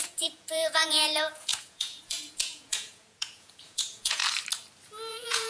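A young girl's high voice in a short phrase, then a run of about eight sharp clicks and knocks over a couple of seconds, then a breathy sound and her voice again near the end.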